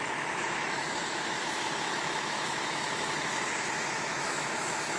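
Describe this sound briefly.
Fire truck diesel engines running steadily at the scene, a constant unbroken engine noise.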